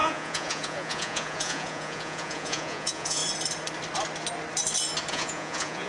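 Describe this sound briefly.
Metal parts clinking, clicking and knocking at irregular intervals as a machine is rapidly put back together by hand, over a steady hum and a murmur of voices.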